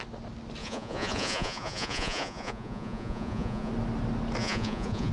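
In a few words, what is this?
handling noise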